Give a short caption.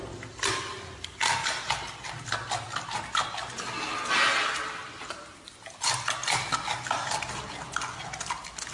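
Giant panda chewing a banana: irregular wet smacks and clicks, some louder single snaps, over a faint steady low hum.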